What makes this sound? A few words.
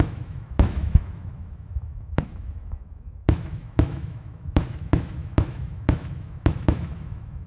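fireworks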